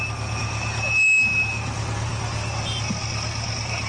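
Van engine idling close by, a steady low drone. A brief high tone cuts in about a second in.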